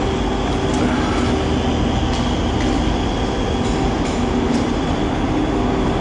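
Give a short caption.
A motor vehicle's engine running at a steady pitch while driving, over a continuous low road rumble.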